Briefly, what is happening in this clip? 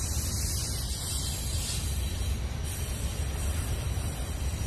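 Union Pacific double-stack intermodal train's well cars rolling past steadily, a low rumble of wheels on rail with a steady hiss over it.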